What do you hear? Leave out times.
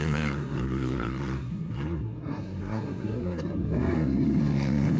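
Motocross bikes running on a dirt track, engines revving up and down as riders accelerate and back off.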